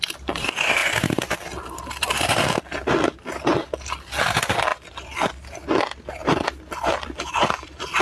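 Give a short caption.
Freezer frost being bitten and chewed close to a clip-on microphone: rapid, irregular crunching throughout, with a steady low hum underneath.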